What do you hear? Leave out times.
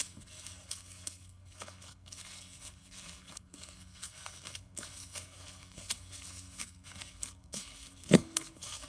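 Slime being kneaded into small foam beads, making a dense, continuous run of small crinkly crackles and pops.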